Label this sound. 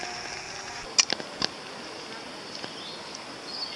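birds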